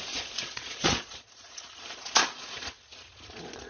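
Plastic packaging crinkling as it is handled, with three sharper crackles: one at the start, one about a second in and one about two and a half seconds in.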